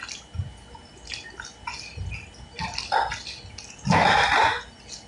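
Bare fingers squishing and mashing oily roasted aubergine bhorta against a ceramic bowl: a run of soft, wet squelches, the loudest about three quarters of the way through.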